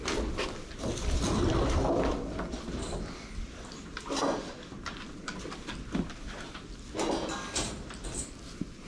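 Magnet-fishing rope being hauled up hand over hand through gloved hands: irregular rubbing, scraping and rustling handling noise. The heaviest handling is about one and a half seconds in, and there are short scrapes later on.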